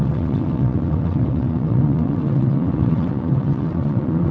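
Steady low drone of engine and road noise inside a camper van's cab as it climbs a steep mountain grade under heavy engine load.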